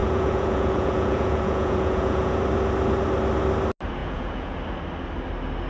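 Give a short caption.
Class 43 HST power car's diesel engine idling steadily, a high steady whine over the engine's running.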